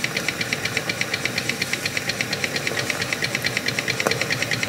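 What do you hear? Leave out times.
Wiggers Stiwi2 model Stirling engine running: a few scattered clicks.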